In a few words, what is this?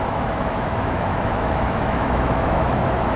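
urban ambience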